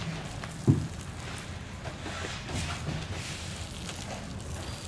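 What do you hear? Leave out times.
Gloved hands working a resin-soaked patch liner wrapped on a packer over plastic sheeting: a wet, sticky crackling and rustling.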